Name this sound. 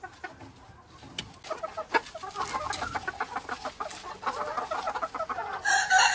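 rooster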